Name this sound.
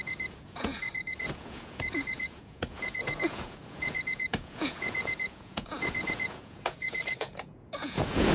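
alarm clock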